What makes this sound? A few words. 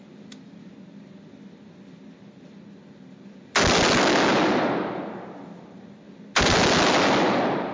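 rifle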